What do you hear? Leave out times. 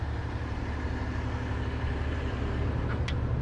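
Tow truck engine idling steadily under scattered clicks and metallic jingling of tow chains being handled.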